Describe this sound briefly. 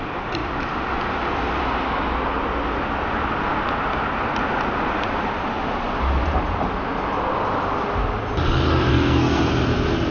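Road traffic: cars driving past with engine and tyre noise.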